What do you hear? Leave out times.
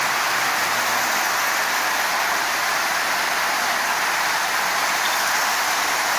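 Several Marx toy trains running at once on three loops of three-rail metal track, making a steady, dense rattle of wheels and motors on the rails.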